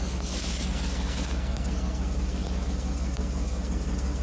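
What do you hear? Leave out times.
Steady low hum of an idling engine, with a couple of faint ticks.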